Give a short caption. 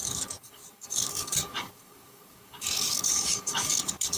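Small knife blade scraping the skin off a dandelion root: faint, irregular scraping strokes.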